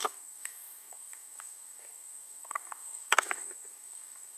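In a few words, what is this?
skateboard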